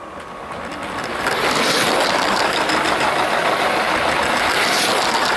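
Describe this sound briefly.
Battery-powered LEGO City passenger train (set 60197) running on plastic LEGO track: its small electric motor whirs and the wheels rattle over the track.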